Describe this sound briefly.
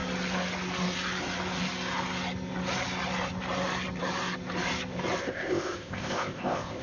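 SmartVac hydrovac excavation truck digging: the vacuum system and its drive engine run with a constant hum, under the hissing wash of the high-pressure water dig wand and mud slurry being sucked up the vacuum hose.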